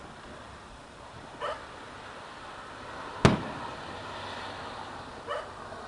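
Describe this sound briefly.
Aerial firework shells bursting.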